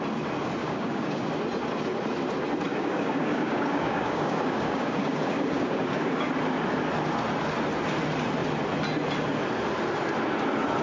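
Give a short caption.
Two coupled V/Line VLocity diesel railcar sets passing close by: a loud steady sound of underfloor diesel engines and wheels running on the rails.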